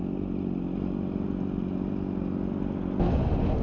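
Honda CBR600RR sport bike's inline-four engine running at steady revs while cruising. About three seconds in, the sound turns louder and rougher.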